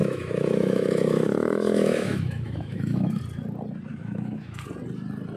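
Yamaha NMAX scooter's single-cylinder four-stroke engine through a Yoshimura aftermarket exhaust, revving as the scooter pulls away. The engine note rises for about two seconds, then falls off and fades as it rides away.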